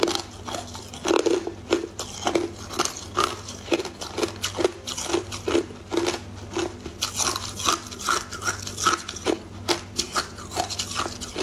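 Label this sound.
ice chewing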